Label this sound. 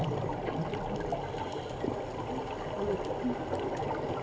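scuba bubbles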